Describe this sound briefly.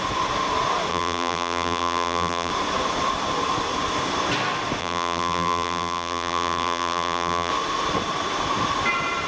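Double-column horizontal metal-cutting band saw running, its blade cutting through a large square solid metal block.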